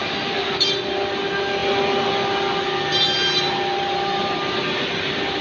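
Spindle of a 5-axis CNC router running with a steady whine while its bit carves a block of wood, with brief sharper, higher-pitched bursts of cutting a little over half a second in and again between about three and three and a half seconds in.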